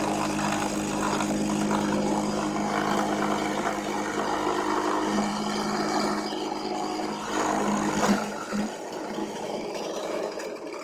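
Drill press running a 5/16 end mill that side-mills plastic cutting-board stock: a steady motor hum under a loud, even cutting noise. About seven and a half seconds in, the low hum drops out and the sound fades as the press winds down.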